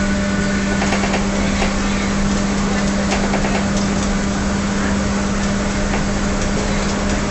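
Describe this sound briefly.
Onboard sound of a 2009 Gillig Advantage transit bus with a Cummins ISL inline-six diesel and Allison B400R automatic transmission, cruising: a loud, steady howl over the drone of the drivetrain and the road noise.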